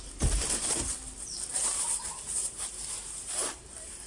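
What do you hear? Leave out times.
Plastic bag rustling and crinkling as it is handled and its neck gathered and twisted closed.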